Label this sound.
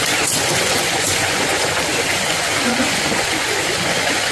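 bamboo knocking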